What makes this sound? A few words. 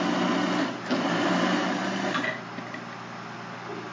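food processor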